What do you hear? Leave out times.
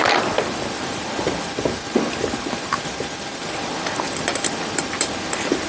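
Crinkling rustle of a plastic bag of dry sphagnum moss and the moss being handled, in two bursts.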